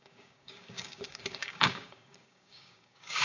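Paper pages of a picture book being handled and turned: a few soft taps and rustles, then a louder swish of a page turning near the end.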